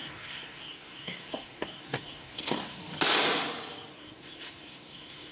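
Clams being handled on a charcoal grill: several light clicks and knocks, then a short burst of hissing about three seconds in. A steady high chirp runs underneath.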